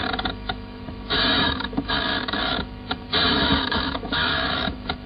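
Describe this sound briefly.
Scratchy, mechanical-sounding noise that cuts in and out abruptly at irregular intervals, over a steady low hum.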